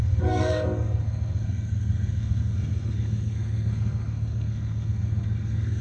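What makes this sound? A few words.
train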